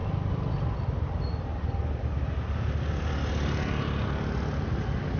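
Motorbike in motion: a steady low rumble of engine and wind buffeting the handlebar-mounted camera's microphone, with road and traffic noise around it.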